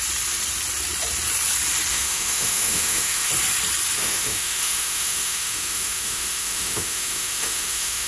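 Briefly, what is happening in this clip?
Ground beef and pork sizzling steadily as it browns in hot oil in an aluminium pot.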